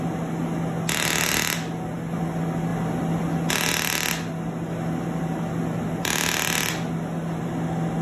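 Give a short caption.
Sciton erbium laser scanner handpiece firing pass after pass during ProFractional / MicroLaserPeel skin resurfacing.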